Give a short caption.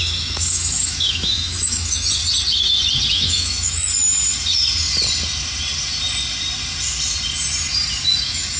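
Small birds chirping and twittering in short, irregular calls throughout, over a steady low hum.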